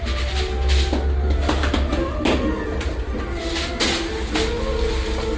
kottbusser damm, arab pide - 16 stück
19.03.2009 14:00, 16 pieces od arab pide bread
Berlin, Deutschland, 19 March, 14:00